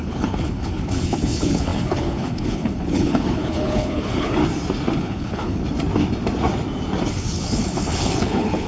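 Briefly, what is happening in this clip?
Freight cars loaded with logs rolling past on the rails: a steady heavy rumble with wheels clattering over rail joints.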